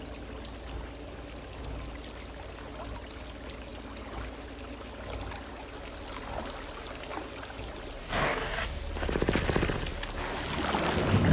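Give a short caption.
Water trickling quietly in a flooding basement.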